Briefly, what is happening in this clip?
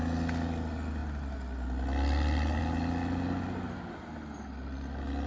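Caterpillar D6R XL crawler bulldozer's diesel engine running under varying load as the dozer works the dirt.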